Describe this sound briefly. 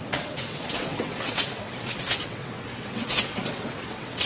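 A baby monkey gnawing and tearing at the dry, fibrous husk of a coconut.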